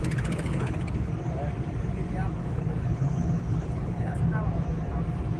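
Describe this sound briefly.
Steady engine and road rumble of a moving vehicle, heard from inside the cabin while it drives along the highway.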